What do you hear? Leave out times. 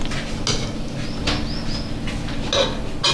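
Steel ladle stirring thick dosa batter in a metal pot, with scattered clicks and scrapes of metal on metal as it knocks the pot's side.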